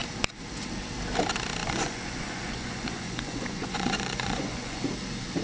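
Steady hiss with faint scattered clicks and two short scrapes: a metal cord-packing instrument working gingival retraction cord against the teeth of a plastic typodont.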